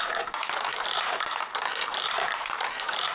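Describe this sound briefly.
Tabletop mini basketball game in play: plastic pull-back launchers snapping and small balls clattering against the plastic hoops and backboard, heard as many quick, irregular clicks and taps.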